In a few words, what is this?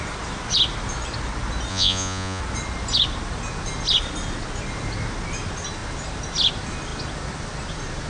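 bird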